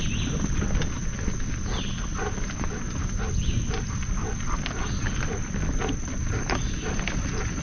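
Bicycle rolling along a dirt forest trail: a steady low rumble of tyres and air on the microphone, with scattered small clicks and rattles from bumps. A continuous high-pitched whine runs over it, with a few short high chirps every second or two.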